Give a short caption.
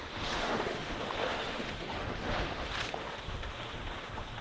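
Water splashing and sloshing in shallow surf as a hooked sandbar shark thrashes at the water's edge, in irregular splashes over the steady wash of the water.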